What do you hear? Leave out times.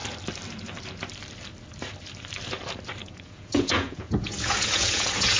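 Plastic food wrap and tray crackling as fish is unwrapped.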